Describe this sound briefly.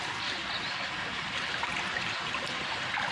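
Shallow water trickling along an irrigation ditch beside a rice paddy, a steady hiss.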